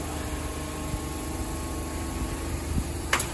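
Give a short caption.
Steady low hum of electric trains at a station platform: a Sanyo 5000 series train standing with its doors open while a Hanshin train draws slowly in on the other track.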